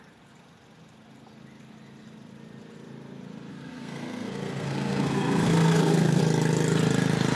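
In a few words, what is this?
rooster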